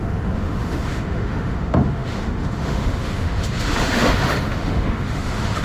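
Canoe being paddled: paddle strokes swishing and splashing in the water, with one sharp knock about one and a half seconds in. Steady wind rumble on the microphone underneath.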